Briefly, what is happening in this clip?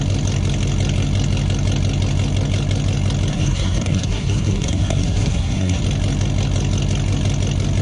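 Muscle car engine idling steadily in a large room, a rapid, even low pulsing of firing strokes that never revs up or down.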